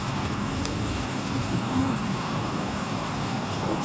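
Crickets trilling steadily in a high, evenly pulsing night chorus, over a low rumble.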